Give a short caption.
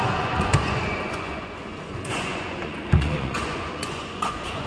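Badminton rally.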